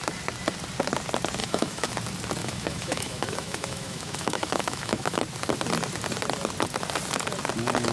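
Rain falling: a steady hiss with irregular, sharp taps of drops hitting a close surface, coming thickest about halfway through.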